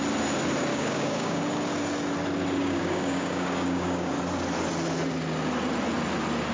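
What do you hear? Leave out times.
Heavy trucks' diesel engines working as they climb a hill road and pass one after another, with tyre and traffic noise.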